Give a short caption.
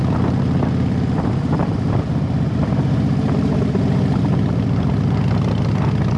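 Harley-Davidson Dyna Super Glide Custom's 1584 cc V-twin running through a Vance & Hines aftermarket exhaust while the motorcycle is ridden at steady speed, a deep, even exhaust note.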